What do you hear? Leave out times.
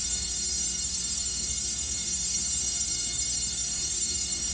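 Steady electrical buzz and hum with hiss, unchanging and with no other sounds.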